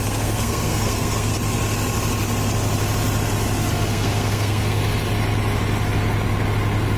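New Holland 5620 tractor's diesel engine running at a steady speed, heard close up, with a strong even low hum.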